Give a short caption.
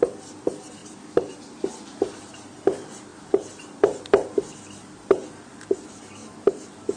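Marker pen writing on a whiteboard.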